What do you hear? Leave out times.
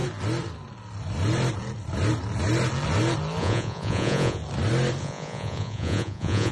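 Mega truck's big engine running hard at high revs while the truck spins its tyres in a smoky burnout.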